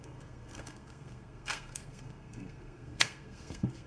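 A clear plastic blister pack holding a tattoo cartridge needle being picked up and handled, giving a few sharp plastic clicks, the loudest a little after three seconds in.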